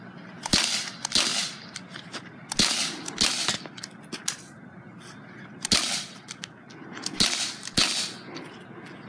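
Daisy Powerline 415 CO2 BB pistol (.177) fired seven times in sharp pops, mostly in pairs about half a second apart, each with a brief ring-out.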